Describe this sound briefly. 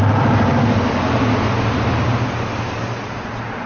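1995 Chevy van's V8 engine and exhaust running as the van drives past on the street, swelling and fading with each pass, with other road traffic.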